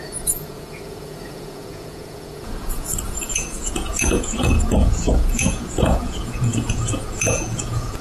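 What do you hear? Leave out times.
A small wire whisk beating egg yolks in a ceramic bowl, clicking and clinking against the bowl's sides.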